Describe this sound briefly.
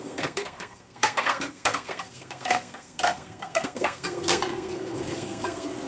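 Dishes washed by hand at a kitchen sink: ceramic plates, bowls and metal pots clinking and clattering against each other.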